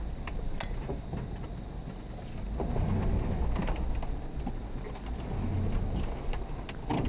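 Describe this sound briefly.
Off-road vehicle's engine running with a low, uneven rumble on a rough trail.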